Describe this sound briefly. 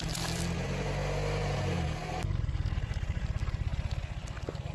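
Car engine running low as the tyre rolls over and crushes objects.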